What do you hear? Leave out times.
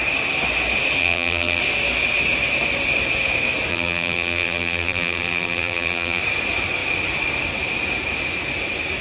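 Metro-North M8 electric multiple-unit commuter train running past, its rumble building as it comes near.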